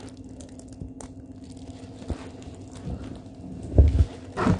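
Handling noise of a plastic-covered diamond painting canvas: faint crinkling of the film, with a soft thump about four seconds in and a brief louder rustle just after, over a steady low hum.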